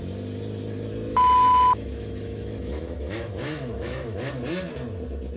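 Yamaha FZ6 Fazer's 600 cc inline-four running loudly with its exhaust removed, open at the header/catalyst joint: a harsh racket at idle, with several quick throttle blips in the middle before settling back to idle. A loud one-tone beep cuts in about a second in.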